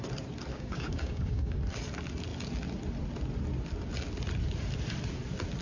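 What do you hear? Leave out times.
Scissors snipping and plastic wrap crinkling as the clear plastic around a potted plant is cut away: a scatter of short sharp clicks and rustles over a steady low rumble.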